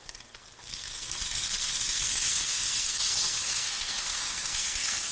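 Hot oil sizzling in a small nonstick skillet as a tadka of mustard seeds, chilies, curry leaves and minced ginger fries and is stirred with a silicone spatula. The sizzle swells about a second in and then holds steady.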